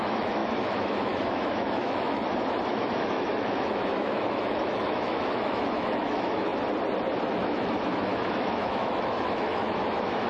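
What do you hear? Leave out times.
RS-25 rocket engine, the former Space Shuttle main engine burning liquid hydrogen and liquid oxygen, firing in a static test: a loud, steady rushing noise that holds at one level without change.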